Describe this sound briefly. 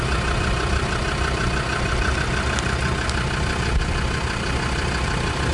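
Land Rover Discovery 2's 2.5-litre inline-five turbodiesel idling steadily.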